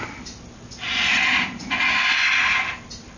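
A person breathing close to the microphone: a faint breath, then two longer, louder breaths of about a second each.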